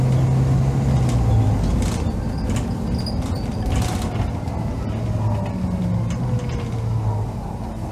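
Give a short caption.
Volvo B9TL double-decker's diesel engine heard from the lower deck, driven hard.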